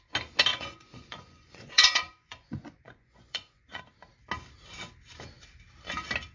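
Steel jack stand being set and adjusted under a lawn-mower transmission: irregular metal clanks, clicks and scrapes, the loudest clank about one and a half seconds in.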